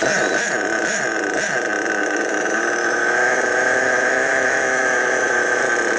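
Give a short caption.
HPI Savage X 4.6 RC monster truck's small nitro engine running and revving in bursts.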